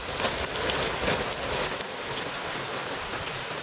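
Corn tortilla strips deep-frying in hot oil in a clay cazuela, sizzling steadily with dense crackling.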